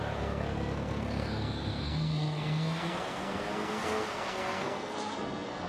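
Two cars launching off a drag-strip start line and accelerating hard away down the strip. The engine note rises as they pull away.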